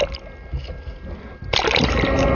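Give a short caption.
Seawater sloshing and splashing against a ship's hull, with a few sharp splashes.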